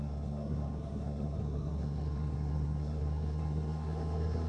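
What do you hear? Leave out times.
Light aircraft piston engine and propeller running steadily, recorded by a camera on the airframe, with wind rush.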